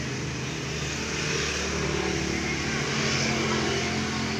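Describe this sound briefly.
A motor-driven machine running steadily, a low even hum with a hiss over it.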